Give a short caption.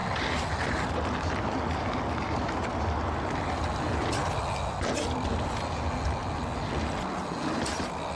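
Mountain bike rolling fast down a dirt trail: steady rolling noise with about five sharp knocks as the bike lands and hits bumps, and no metallic clanking from the Fox 38 fork fitted with an MRP Noken.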